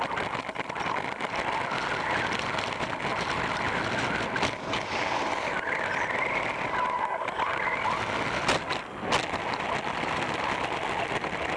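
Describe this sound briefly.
HPI Blitz RC short-course truck with a brushless electric motor, heard from a camera mounted on it: a motor whine that rises and falls with throttle over a dense rattle of chassis and tyres, with a few sharp knocks along the way.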